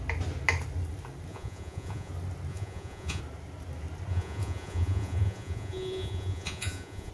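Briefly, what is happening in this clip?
A steel spoon clinks now and then against a small metal oil pot and the appe pan as oil is spooned over appe batter cooking in the pan. A steady low hum runs underneath.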